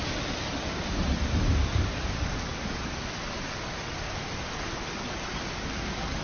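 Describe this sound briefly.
Steady rain falling on a wet street.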